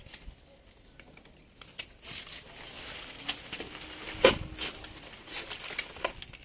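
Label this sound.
soil handling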